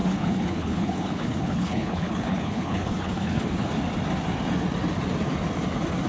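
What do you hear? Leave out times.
Kubota DC-105X combine harvester running loud and steady, its diesel engine holding one constant speed with no changes in pitch.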